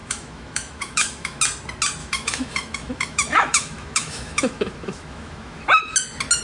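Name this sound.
dog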